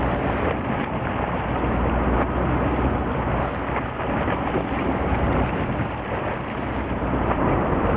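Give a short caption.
Wind buffeting the microphone and choppy sea water washing against the side of a fishing boat, over a low steady hum.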